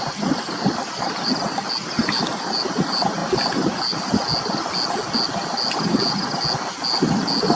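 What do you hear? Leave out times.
Lion chewing on a warthog carcass: an irregular run of crunches.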